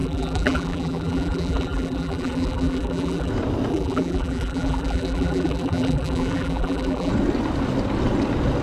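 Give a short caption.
Wind buffeting the microphone and tyres rolling over a trail while riding an electric bike, a steady rumbling rush with a few sharp clicks.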